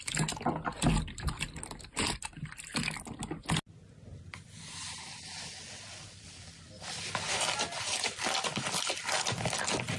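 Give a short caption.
Hands squeezing and kneading slime in bowls, making rapid sticky clicks, crackles and pops.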